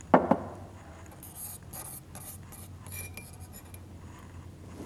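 Two quick clinks of glassware about a third of a second in, then soft scraping and rubbing as coconut oil is scooped out for a homemade cream.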